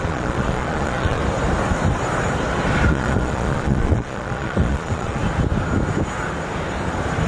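Steady rumble and hum of distant jet aircraft engines across an airport apron, with gusty wind buffeting the microphone.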